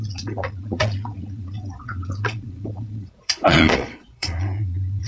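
Close-up gulping and small wet mouth clicks while drinking from a can, over a steady low hum. About three and a half seconds in there is one loud, short thump.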